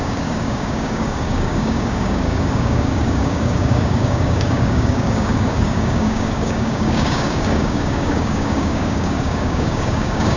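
Local city bus running, heard from inside the cabin: a steady low engine and road rumble with a faint hum, and light clicks and rattles from about halfway through.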